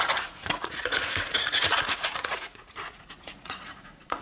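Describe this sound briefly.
Raspberry Pi 5 packaging handled and opened by hand: irregular rustling and crinkling of wrapping, with scattered clicks and taps, in bursts separated by short pauses.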